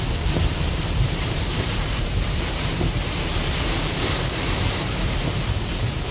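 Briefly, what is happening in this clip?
Heavy rain falling on the windshield and roof of a 2006 Ford Freestar minivan, heard from inside the cabin, mixed with a low rumble of tyres on the flooded highway and wind.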